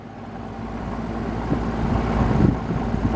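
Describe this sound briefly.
Old Eskimo box fan running.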